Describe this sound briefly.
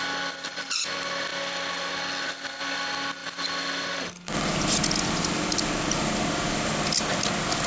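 Metal lathe running with a steady hum of fixed tones and brief very high squeaks.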